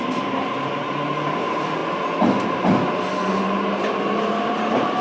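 Onboard running sound of a JR Kyushu BEC819 series battery-electric train in its motor car: a steady hum of the inverter and traction motors, with tones rising slowly as the train gathers speed. Two sharp knocks come a little past two seconds in.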